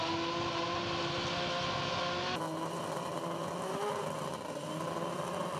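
BMW 3 Series (E36) drag car's engine held at high, fairly steady revs during a burnout, the rear tyres spinning against the tarmac. The sound changes abruptly about two and a half seconds in.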